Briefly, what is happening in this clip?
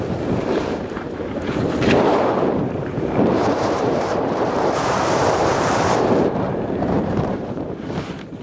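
Wind rushing over a moving microphone while skiing downhill, mixed with skis sliding and scraping over packed snow.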